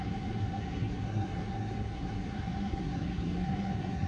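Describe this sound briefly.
General Electric GE90-115B turbofan on a Boeing 777-300ER at high climb thrust, heard inside the cabin.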